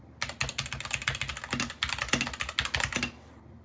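Typing on a computer keyboard: a quick run of key clicks starting just under half a second in and lasting about three seconds, then stopping.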